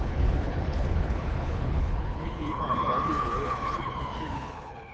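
Emergency vehicle siren giving one slow wail that rises in pitch from about two seconds in, then falls away, over a low street rumble. The sound fades out near the end.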